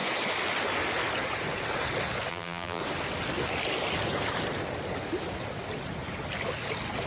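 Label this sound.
ocean waves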